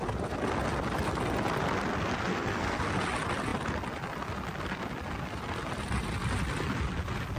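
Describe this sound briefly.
Motorboat running at speed over open water.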